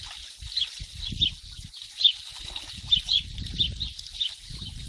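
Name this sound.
bird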